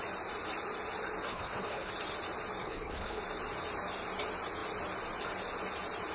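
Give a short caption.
Overhead shower running.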